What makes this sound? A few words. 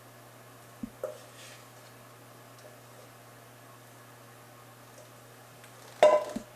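mixing bowl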